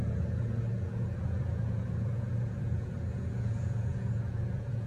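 A steady low hum, even throughout, with no clicks or toy sounds standing out.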